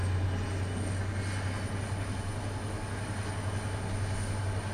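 Steady running noise inside a moving passenger train carriage: a low, even hum under a wash of rolling noise, with a faint high-pitched whine held above it.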